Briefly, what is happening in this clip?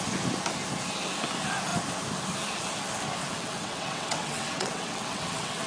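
A motor hums steadily throughout, with scattered sharp knocks and clanks and a few short shouts from workers at a shipyard slipway.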